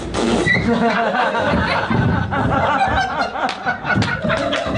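A sharp impact at the start, then a theatre audience laughing.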